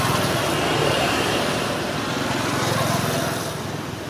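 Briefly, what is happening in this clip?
A motor vehicle passing.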